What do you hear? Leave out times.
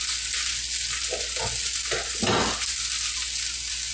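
Rice frying in a stainless steel wok over a gas burner: a steady sizzle.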